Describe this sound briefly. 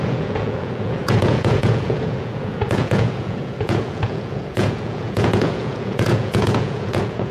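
Fireworks display: aerial shells bursting in a steady barrage, dozens of sharp booms in quick succession over a continuous low rumble.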